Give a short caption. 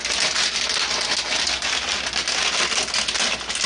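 Clear plastic bag of dried rice vermicelli (bihon) crinkling and rustling in irregular bursts as it is handled and blocks of noodles are pulled out.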